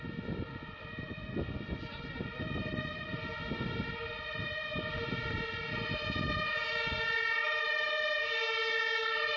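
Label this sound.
siren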